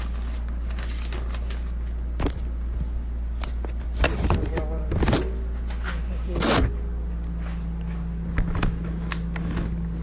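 A steady low electrical-sounding hum, with a few scattered knocks and clatters of things being handled and moved. A second, higher steady hum comes in about two thirds of the way through.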